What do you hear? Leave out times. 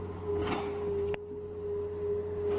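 Tipped-over excavator's diesel engine running steadily with a constant hum and a steady higher tone, with a few knocks and clanks as the machine moves its boom.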